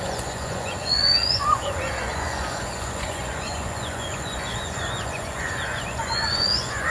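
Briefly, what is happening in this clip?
Wild birds calling in forest.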